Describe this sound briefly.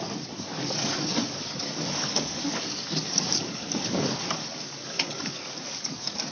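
Wind buffeting the microphone and water rushing along the hull of a Tasar dinghy under sail, with scattered sharp knocks and clicks throughout.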